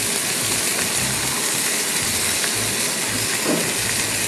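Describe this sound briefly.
Hot oil sizzling in a wok as drained rice is tipped onto browned onions.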